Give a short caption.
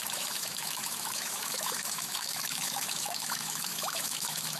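Swimming-pool water trickling steadily.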